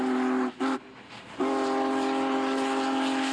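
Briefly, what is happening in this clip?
Steam locomotive's chime whistle sounding two long blasts.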